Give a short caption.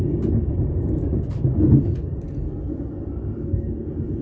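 Passenger train rolling along the track, heard from on board.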